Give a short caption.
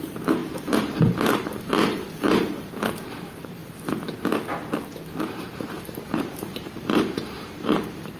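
Close-up chewing of a mouthful of soft edible lump chalk of the 'Damsky Kapriz' variety.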